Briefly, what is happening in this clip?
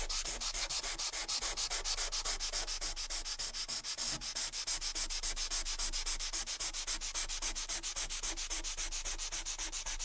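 Lump of potato charcoal rubbed rapidly back and forth across smooth 220 g/m² paper.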